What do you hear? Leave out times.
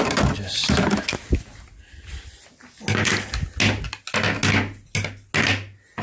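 Plastic central-vacuum inlet mounting plates clattering as they are lifted out of a parts box and set down on a stone countertop: a string of short, sharp clicks and knocks.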